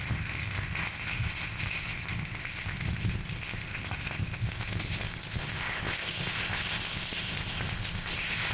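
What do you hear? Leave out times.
Bone-in ribs sizzling on a griddle plate over a wood campfire, a steady frying hiss with scattered small pops.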